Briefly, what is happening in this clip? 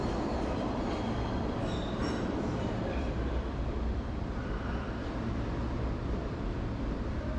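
New York subway train running at speed through a tunnel, heard from inside the car.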